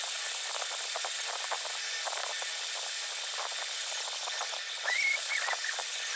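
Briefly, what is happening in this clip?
Tattoo machine running steadily as a faint high hiss while it shades ink into skin.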